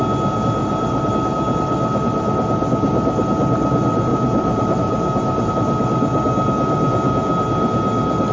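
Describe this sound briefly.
Helicopter running steadily, heard from aboard: a dense, even rumble with a constant high whine over it.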